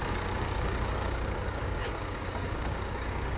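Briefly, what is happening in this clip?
Scania R124 400's straight-six diesel engine idling steadily.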